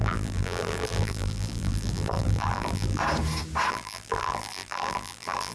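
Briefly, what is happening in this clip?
Park Tool TS-4.2 truing stand's caliper-adjusting knob being screwed in by hand, its threaded mechanism rubbing and clicking as the caliper arms rise toward the rim.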